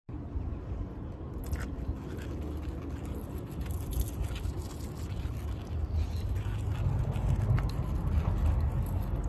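Water squirted from a plastic squeeze bottle pattering onto the plants' leaves and potting soil, with a few small clicks over a low rumble.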